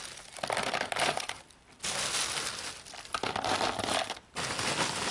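Dry ice pellets being grabbed from a plastic bag and dropped into a plastic tub, with the bag rustling and the pellets clattering against the plastic, in about four bursts with short pauses between.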